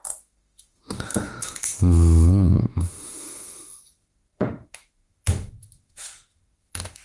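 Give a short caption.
Plastic Forange building bricks being prised apart and handled.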